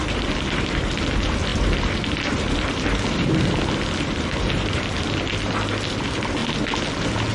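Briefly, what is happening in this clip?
Steady rain falling, with individual drops ticking through it and a low rumble underneath.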